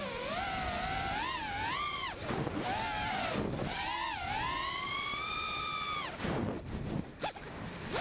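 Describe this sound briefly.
FPV racing quadcopter's brushless motors and propellers whining, the pitch rising and falling quickly with each throttle change during freestyle flying.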